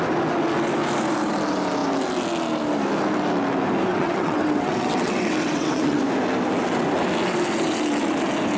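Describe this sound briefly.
A pack of short-track race trucks running at racing speed, several engines at once, the engine note sliding down in pitch again and again as trucks go by.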